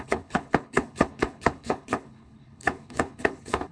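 Knife slicing an onion on a cutting board: a quick, even run of about ten sharp chops, a short pause, then four more near the end.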